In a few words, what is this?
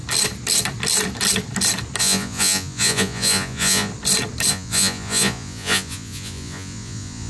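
ratchet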